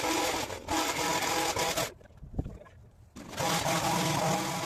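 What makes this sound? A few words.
hedge trimmer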